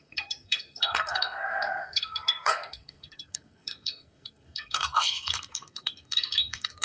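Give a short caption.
Cooking oil heating in a wok, crackling and spitting in short irregular bursts with light metallic clicks and pauses between them.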